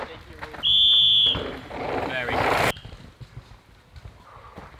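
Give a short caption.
Downhill mountain bike riding on a dirt race track: tyres skidding and crunching over dirt and the bike rattling over bumps, with spectators shouting. Three loud, shrill whistle blasts cut through.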